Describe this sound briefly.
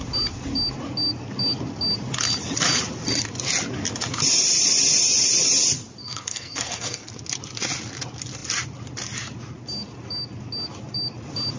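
Plastic-film packaging bags crinkling and rustling as they are handled and pressed, broken by four loud bursts of hissing air.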